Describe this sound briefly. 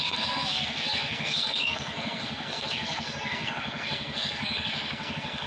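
Many small birds chirping and twittering in quick short calls throughout, over a faint steady background noise.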